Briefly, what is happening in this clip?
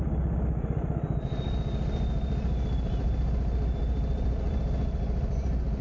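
TVS Apache RR 310 motorcycle's single-cylinder engine running steadily on the move, with a continuous low rumble of road noise from the ride.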